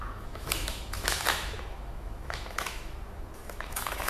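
Foil pheromone-lure sachet crinkling in the hand, in short scattered crackles and rustles.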